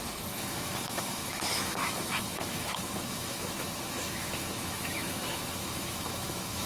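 Newborn puppies giving a few short squeaks and clicks, about one to three seconds in, the first the loudest, over a faint steady background.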